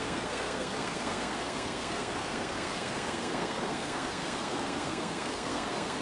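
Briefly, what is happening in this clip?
Steady rush of a ship's bow wave breaking and churning along the hull as the vessel moves under way.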